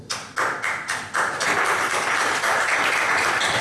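A group of people applauding: a few single claps, then thickening into dense, steady clapping about one and a half seconds in.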